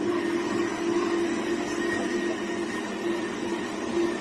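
Electric stand mixer running steadily, its dough hooks turning a bread dough in a stainless steel bowl.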